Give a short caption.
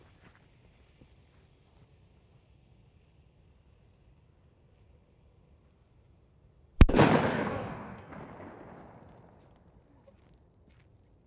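"The King" firecracker from Fire Event.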